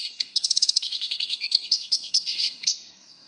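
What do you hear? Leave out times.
European goldfinch singing.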